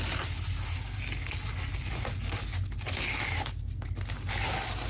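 Masking tape being peeled off the edge of watercolor paper: a long, steady ripping hiss with a few small crackles as the tape lifts.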